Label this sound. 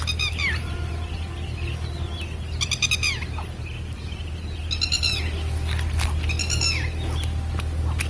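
animal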